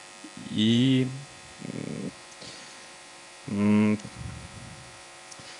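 Steady electrical mains hum through a microphone sound system, with a man's two short drawn-out 'uh' hesitation sounds into the handheld microphone, about a second in and about four seconds in.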